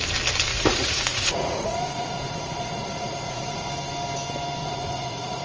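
Shredded cabbage sizzling in oil in a frying pan as it is stir-fried. Just under one and a half seconds in, the sizzle drops away abruptly, and a steady high tone with a quieter hiss carries on to the end.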